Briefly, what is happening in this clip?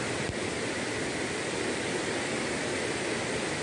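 Rain-swollen, muddy river rushing and churning over rocks close by: a steady, even water noise.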